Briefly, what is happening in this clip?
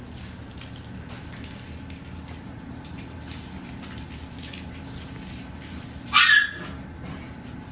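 Saluki puppies at play.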